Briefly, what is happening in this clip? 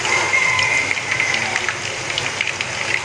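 Battered tiny-shrimp fritters sizzling and crackling steadily in hot oil in a frying pan.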